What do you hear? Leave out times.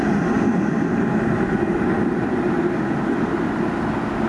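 Alstom Citadis 402 electric tram running past on its rails, a steady rumble of wheels on track with a faint whine from the drive.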